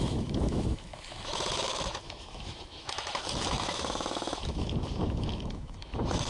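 Airsoft electric rifle firing full-auto bursts, each a fast, even rattle of shots: a short burst about one and a half seconds in, a longer one about a second later, and another starting near the end. Low rustling noise comes before the first burst.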